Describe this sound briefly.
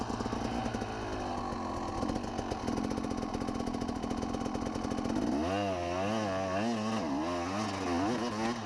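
Dirt bike engine revving up and down in quick, repeated surges as the bike works its way up a steep, rocky slope.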